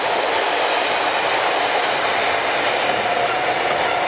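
Class 363 electric locomotive passing, followed by its container wagons rolling by: a steady rush of wheels on rail with a faint clickety-clack and a thin steady tone above it.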